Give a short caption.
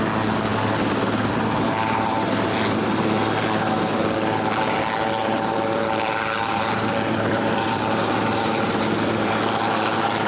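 Helicopter hovering and flying slowly with a sign slung beneath it on a long line: a steady drone of rotor and engine.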